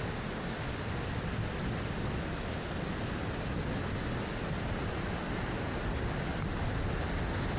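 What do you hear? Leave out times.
Heavy ocean surf breaking over rocks and churning into foam: a continuous dense rush of water that swells in loudness a couple of times.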